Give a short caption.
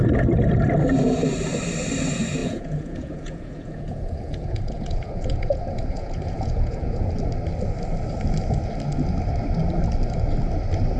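Underwater sound of a scuba diver breathing through a regulator.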